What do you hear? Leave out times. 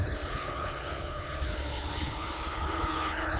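Nitro RC helicopter (Align T-REX 600N with an O.S. .55 two-stroke glow engine and tuned pipe) in flight, its engine and rotor whine rising and falling in pitch as it manoeuvres and passes.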